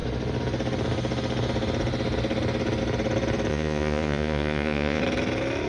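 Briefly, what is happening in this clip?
Diesel pulling pickup's engine running hard at the starting line, building in loudness as black smoke pours from its stacks.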